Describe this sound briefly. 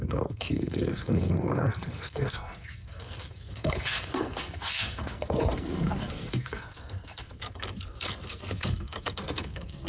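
Car keys jangling and clicking among small knocks and rattles as someone climbs into a box-body Chevrolet Caprice and works the key into the ignition.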